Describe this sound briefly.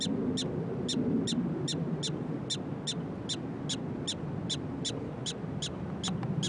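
Black-tailed prairie dog barking.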